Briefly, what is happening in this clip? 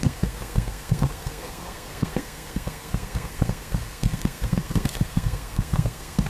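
Typing on a computer keyboard.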